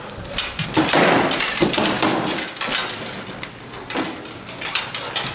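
Armoured combat with rattan swords striking shields and armour, a series of irregular sharp clacks and thuds as the fighters exchange blows.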